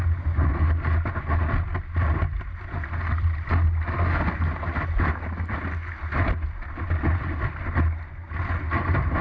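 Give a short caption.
Wind and rushing water on a surfboard-mounted GoPro in its waterproof housing while the board rides a wave: a loud, steady low rumble under a hiss of water, with frequent small knocks from spray and chop hitting the housing.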